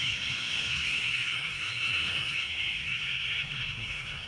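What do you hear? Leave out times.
Loud, steady rush of wind over a helmet camera's microphone as a speed rider flies on skis under a small speed wing.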